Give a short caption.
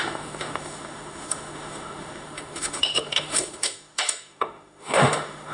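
Thin metal pry tool scraping and clicking against the old crankshaft oil seal and crankcase of a Honda GCV160 engine as the worn-out seal is worked loose.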